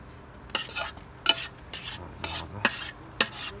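A metal spoon scraping cooked food out of a stainless steel pot onto pavement: a string of about seven short, irregular scrapes starting under a second in.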